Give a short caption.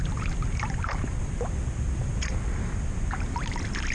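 Small water splashes and lapping at the river's edge, many short irregular sounds over a steady low rumble.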